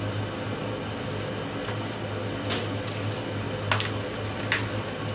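A spoon stirring gnocchi salad in a glass dish: soft wet mixing with a few light clicks of the spoon against the glass, over a steady low hum.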